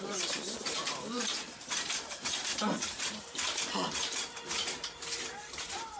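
Low, indistinct speaking voices with many scattered sharp clicks.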